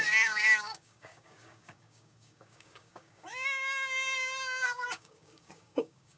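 Grey tabby cat yowling: a long call with a wavering pitch that ends about a second in, then a second, steadier drawn-out yowl about three and a half seconds in that lasts about a second and a half.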